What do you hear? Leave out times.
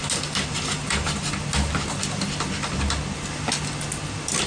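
Scattered light clicks and taps of small metal hardware being handled on an aluminium V-slot extrusion frame, as screws are fitted to lock down a joining plate. A faint steady low hum runs underneath.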